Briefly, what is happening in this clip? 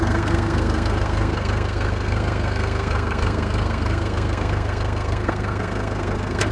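Massey Ferguson 261 tractor's diesel engine running steadily under way.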